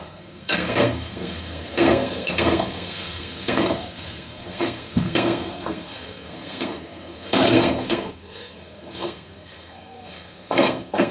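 Steel spatula scraping and knocking against a steel kadhai as it breaks up and stirs lumps of jaggery, in irregular strokes, the loudest a sharp clank about seven and a half seconds in.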